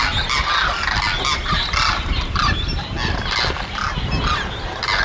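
A flock of demoiselle cranes calling, many short overlapping calls, over a steady low rumble.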